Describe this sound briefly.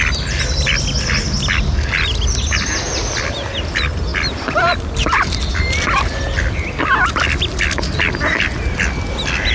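Mallard hen and ducklings pecking at seed: a rapid, irregular patter of bill clicks and taps on grain, in a hand and on the ground, with high thin peeps from the ducklings now and then.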